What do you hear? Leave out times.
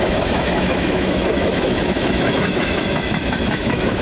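Freight train cars (tank cars, flatcars and covered hoppers) rolling steadily past, with a continuous rumble and clickety-clack of steel wheels on the rail.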